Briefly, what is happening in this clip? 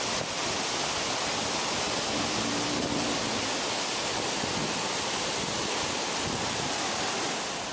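A tall waterfall pouring down a cliff, a loud steady rush of falling water, swollen after days of rain.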